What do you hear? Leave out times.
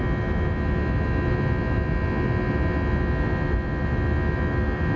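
Airbus A319 jet engines at takeoff thrust, heard from inside the cabin through the takeoff roll, liftoff and initial climb: a steady whine of several tones over a loud, constant rumble.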